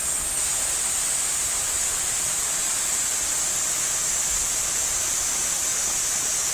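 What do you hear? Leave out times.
Waterfall and mountain stream rushing steadily: a dense, even hiss of water with a bright high edge.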